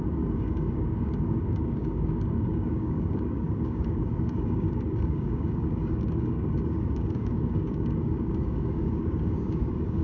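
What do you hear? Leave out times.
Cabin noise of a Boeing 737-900 taxiing, heard from a seat behind the wing: its CFM56-7B engines run at low taxi power as a steady rumble with a constant hum.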